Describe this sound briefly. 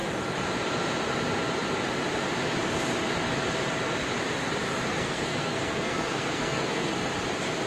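Jet engines of a four-engined Boeing 747-400D running at taxi power as it taxis.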